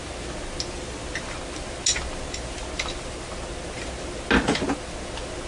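Scattered sharp clicks and taps of a screwdriver and small metal parts being worked on a vintage tube radio's metal chassis, the loudest about two seconds in and a quick cluster of knocks around four and a half seconds in.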